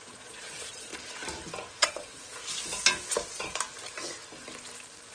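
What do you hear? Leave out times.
Mutton pieces sizzling as they fry in a thick spice masala in a stainless steel pot, while a wooden spatula stirs and scrapes them against the pot with irregular scrapes and light knocks. This is the bhuna stage, frying the masala until its oil separates.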